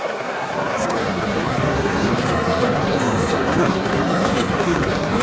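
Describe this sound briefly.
A vehicle on the move: steady engine and road noise at an even level.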